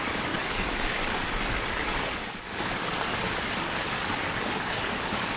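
Steady rush of running water in a shallow, muddy stream channel, dipping briefly about two and a half seconds in.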